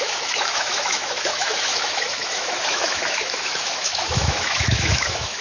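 Small shallow stream trickling and splashing over rocks, with a few low thumps about four seconds in; the sound cuts off suddenly just before the end.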